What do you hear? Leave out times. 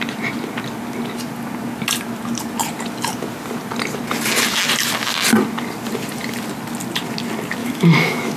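Close-miked chewing of French fries, with small wet mouth clicks and smacks over a faint steady hum.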